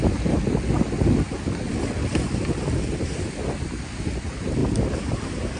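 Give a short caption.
Strong wind buffeting the microphone in a steady low rumble over the sound of surf on a rough sea, with a few short clicks.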